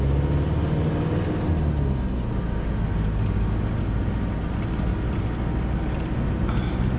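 Pickup truck's engine running and road noise heard from inside the cab while driving. The engine note climbs slightly, then drops about two seconds in.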